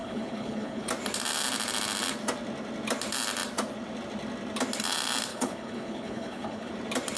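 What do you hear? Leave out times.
About six sharp hammer blows on sheet metal.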